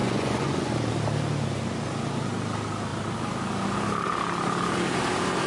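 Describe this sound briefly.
Street traffic: car and motorbike engines passing on a road, the sound rising and falling.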